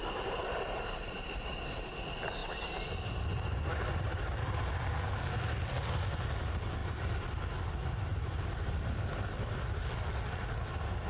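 F-16 fighter jets' Pratt & Whitney F100 turbofan engines: a steady high turbine whine. About three seconds in, it gives way to a louder, deep rumble of an F-16 taking off on full afterburner.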